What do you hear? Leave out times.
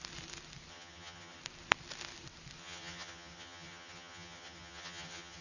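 Vinyl record surface noise from a turntable stylus in the groove: a steady crackle and hiss with three sharp, loud pops spread across it.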